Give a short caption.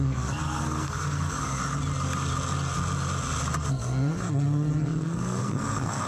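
Motorcycle engine and wind noise while riding. The engine's pitch falls and rises several times as the bike slows and accelerates.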